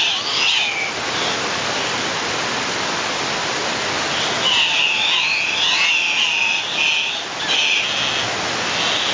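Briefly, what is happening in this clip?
Andean cock-of-the-rock males giving harsh squawking calls in quick, broken runs, in two spells.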